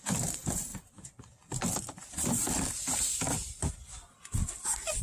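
The 2012 Mazda 5's plastic engine splash shield being pulled down and flexed, scraping and clattering in a run of irregular knocks and rustles.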